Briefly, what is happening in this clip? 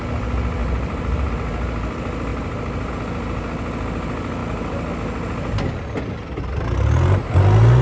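Diesel tractor engines idling with a low rumble.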